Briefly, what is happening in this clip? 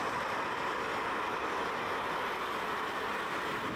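Boeing 747 freighter's four turbofan engines spooling up for takeoff on a wet runway.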